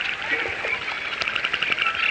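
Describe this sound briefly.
A dense chorus of animal calls: a rapid pulsing trill that swells and fades in waves, with a few short chirps over it.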